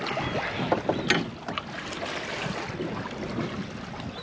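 Wind and water noise around a small boat at sea, with a few sharp knocks and clatters about a second in.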